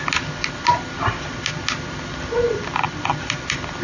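Keypad buttons of a Nokia feature phone clicking as a SIM PIN is typed in: about ten short, sharp clicks in uneven groups.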